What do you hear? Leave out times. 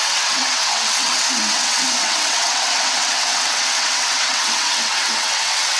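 Steady whirring of a toy train running around its track, with faint, low, muffled voices a couple of times.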